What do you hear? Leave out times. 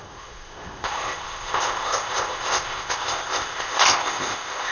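A few sharp knocks as the phone is handled and set down.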